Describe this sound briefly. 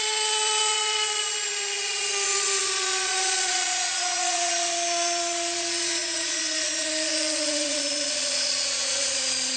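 G&J 2UA014C washing-machine universal (brushed commutator) motor, freshly repaired, running unloaded with a steady high whine.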